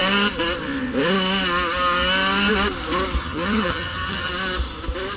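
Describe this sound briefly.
Dirt bike engine heard close up from on board, revving up and down over and over as the rider accelerates, rolls off and shifts along the track.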